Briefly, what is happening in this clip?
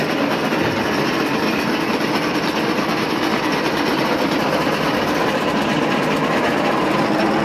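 676P milling machine running, its vertical milling head driving an end mill that cuts steel in a steady, even noise. The head's gearing is noisy with distinct separate knocks, which the owner suspects come from worn gears.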